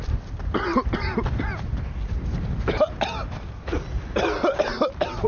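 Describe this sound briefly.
People coughing repeatedly and clearing their throats, irritated by the sulphur fumes of volcanic fumaroles, over a steady low rumble of wind on the microphone.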